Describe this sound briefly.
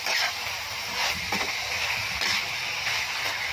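Chicken, chillies and basil leaves sizzling in a metal wok as they are stir-fried, with a metal spatula scraping and clicking against the pan at an irregular pace.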